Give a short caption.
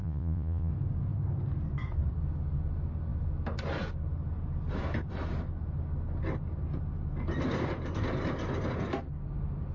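Forklift engine running steadily with a low rumble as it works slowly toward the flatbed, with scattered knocks and clanks.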